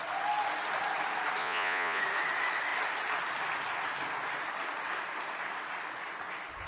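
Audience applauding, setting in quickly and slowly dying away toward the end.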